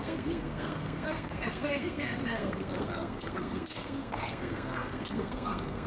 Vulytsya Festyvalʹna, Slavutych, Kyivska oblast, Ukrajina - Workers returning to the housing estate